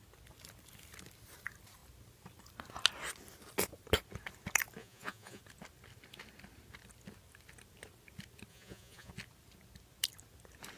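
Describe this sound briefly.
Close-miked chewing and mouth sounds of a person eating: irregular wet clicks, smacks and crunches with short quiet gaps between.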